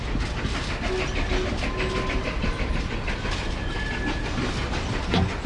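Passenger train running, heard from inside the carriage: a steady low rumble with faint, regular clicking of the wheels over the rails.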